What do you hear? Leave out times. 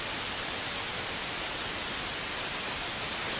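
Steady static hiss, like white noise.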